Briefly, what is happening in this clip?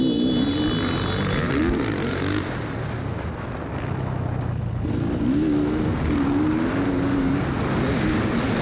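KTM 250 EXC TPI fuel-injected two-stroke single-cylinder engine being ridden hard, revving up and down through the gears, with several short throttle-offs.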